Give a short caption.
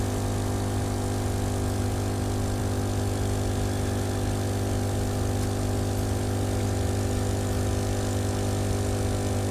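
Aquarium pump humming steadily, a low electric buzz with a string of overtones.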